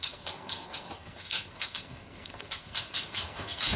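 A dog walking about on a hardwood floor, its paws and claws making irregular light clicks and taps.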